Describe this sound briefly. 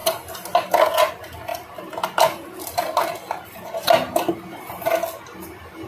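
Irregular metallic clinks, taps and knocks from handling the parts of a sealing machine and its circuit board.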